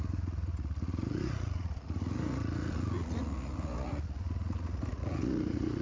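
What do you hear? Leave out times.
Off-road motorcycle engine running steadily under load while riding, with some clatter.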